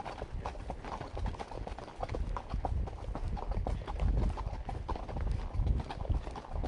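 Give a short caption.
Hoofbeats of a ridden horse on a packed dirt trail: a continuing, uneven clip-clop of footfalls.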